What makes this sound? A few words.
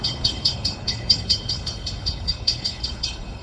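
crossing bell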